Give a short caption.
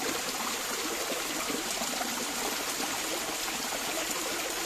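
Shallow rocky stream running, water trickling and splashing over stones at a small cascade in a steady rush, with a few faint ticks.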